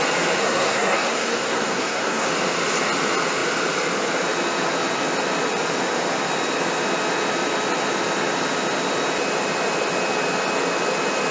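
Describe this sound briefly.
Electric leaf blower switched on and quickly spinning up to a steady rush of air with faint whining tones, blasting air into a forge fire to bring it up to heat.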